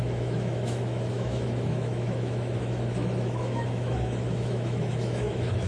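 A steady low hum, as from room machinery such as an air conditioner or a computer, with a faint click about half a second in.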